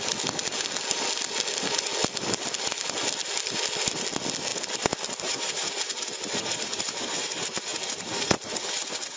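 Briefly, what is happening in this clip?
Electric arc welding.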